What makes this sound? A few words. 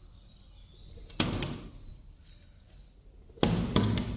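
woodpecker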